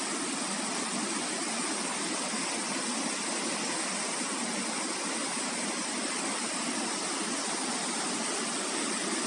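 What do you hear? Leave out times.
Waterfall, white water cascading over rock ledges in a steady, loud rush of noise.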